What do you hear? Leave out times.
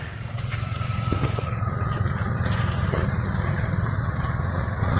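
Toyota Land Cruiser four-wheel-drive engine pulling through mud and over logs in low gear, with a thin high whine over the engine note.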